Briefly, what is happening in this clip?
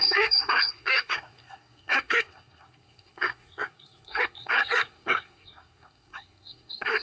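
Female mallards quacking close to the microphone in runs of short, rapid quacks with pauses between runs, while mallard ducklings peep high and thin alongside.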